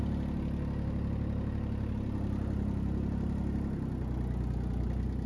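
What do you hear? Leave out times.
Iseki Landhope 147's small three-cylinder Mitsubishi diesel running steadily as the tractor backs up in reverse.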